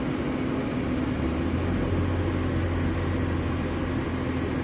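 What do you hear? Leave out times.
Double-decker bus running, heard inside the upper deck.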